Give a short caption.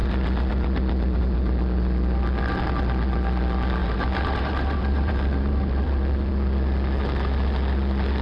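Diesel multiple unit, a South West Trains Class 159, running close past with its underfloor diesel engines.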